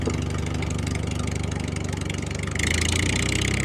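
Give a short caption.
Tractor engine idling with a steady knock.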